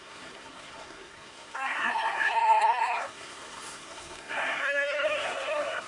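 Brown bear cub bawling: two long, bleating calls about a second and a half each, the second lower in pitch, over the steady rush of a river.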